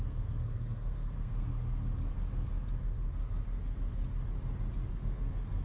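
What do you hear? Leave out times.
Crane truck's diesel engine running steadily: a low, even drone with no change in speed.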